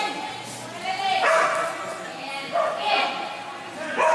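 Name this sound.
dog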